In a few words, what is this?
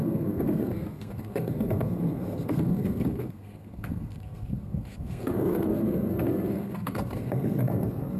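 skateboard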